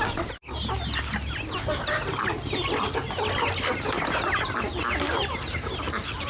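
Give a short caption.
A flock of chickens clucking and calling as they crowd around feed, many short calls overlapping.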